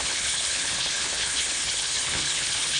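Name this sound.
water tap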